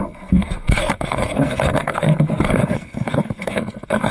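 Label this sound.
toboggan sled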